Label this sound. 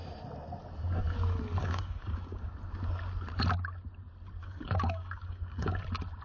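waves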